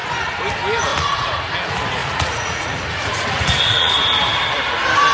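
A volleyball bouncing a few times on the hardwood gym floor, the strongest thud about three and a half seconds in, over the echoing chatter of players and spectators in a large gym.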